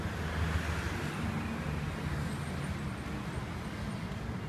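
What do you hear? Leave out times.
Street traffic noise: a steady low rumble of road vehicles, with several vehicles swelling louder as they pass.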